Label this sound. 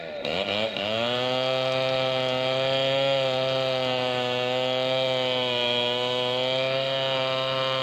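chainsaw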